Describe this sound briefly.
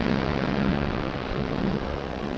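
Steady rush of surf breaking on a sandy beach, with wind blowing on the microphone.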